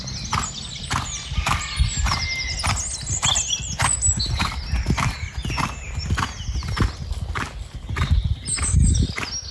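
Horse cantering on a sand arena: rhythmic hoofbeats and stride noise throughout, with one louder thud about nine seconds in.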